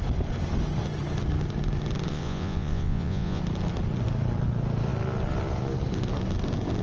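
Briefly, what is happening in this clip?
Motorcycle engine running steadily while riding in traffic, with heavy wind rumble on the microphone.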